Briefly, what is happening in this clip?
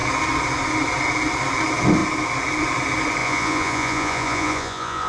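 Electric mixer running at speed through cookie dough with a steady motor whine.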